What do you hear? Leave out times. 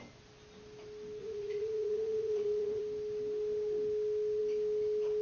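Thermoacoustic engine, a test-tube resonator with a ceramic stack above a heated nichrome coil, sounding a steady, pure mid-pitched tone: the heat across the ceramic is being turned straight into sound.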